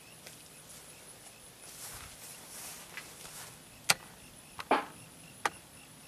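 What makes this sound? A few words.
metal parts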